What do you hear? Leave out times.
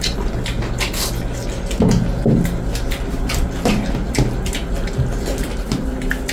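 Close-up eating by hand: fingers squishing rice and curry on steel plates, wet chewing and lip smacking as small scattered clicks.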